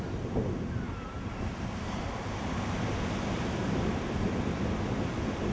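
Seaside ambience: a steady rush of surf breaking on a sandy beach, with wind on the microphone. A faint short whistle is heard about a second in.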